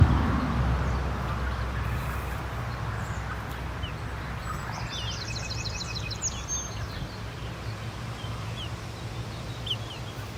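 Outdoor birdsong: scattered short high chirps, with a quick twittering trill about four and a half seconds in, over a low steady hum.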